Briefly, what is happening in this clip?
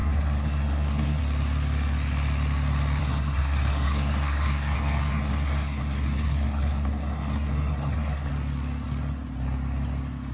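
Lawn mower engine running steadily.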